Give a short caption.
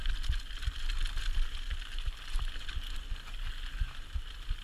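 Mountain bike descending a dirt trail, heard from a rider-worn camera: wind rumbling on the microphone, tyres on dirt, and frequent clicks and rattles from the bike over bumps.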